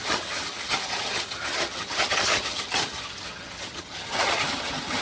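Clear plastic wrapping crinkling and rustling as it is handled and pulled apart by hand, in irregular bursts.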